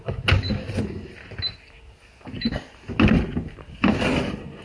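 Pampered Chef Deluxe Air Fryer oven door being opened: scattered clicks and light knocks of the door and handling, a sharper clunk about three seconds in, then a short rush of noise near the end.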